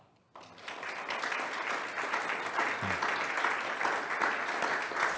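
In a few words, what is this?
applause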